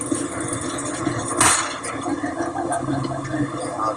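Baseball bat striking a ball once about one and a half seconds in: a single sharp crack with a short ring, over faint outdoor ballfield background.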